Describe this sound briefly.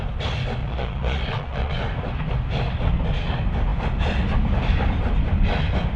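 Nevada Northern Railway steam locomotive No. 81 working under load as it pulls two cars past: a rhythmic exhaust chuff from the stack with wheels clicking over the rail joints. It grows gradually louder as the train approaches.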